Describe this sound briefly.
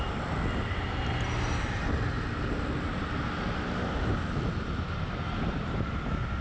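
Steady rumble of road and traffic noise heard from a motorcycle riding through city traffic.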